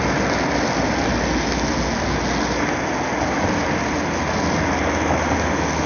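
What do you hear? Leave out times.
Stick-welding arc on a Ronix RH-4604 inverter welder turned up to its highest current setting: the electrode burns with a steady, dense crackle and sizzle.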